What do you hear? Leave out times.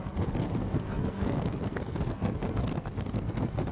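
Inside the cabin of a 1995 Dodge Neon ACR race car, its four-cylinder engine running hard at track speed, the pitch rising and falling with throttle and gears, under heavy wind and road noise.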